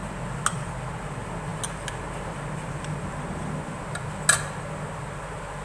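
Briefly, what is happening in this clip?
Metal spoon clinking and scraping against a ribbed glass bowl as mayonnaise is scooped out: several sharp clinks.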